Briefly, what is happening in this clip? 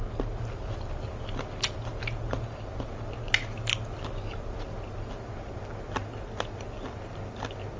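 Close-miked chewing of raw salmon, with scattered wet mouth clicks and smacks, over a steady low hum.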